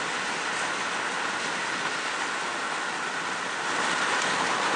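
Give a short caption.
Steady road and tyre noise heard inside a moving car's cabin.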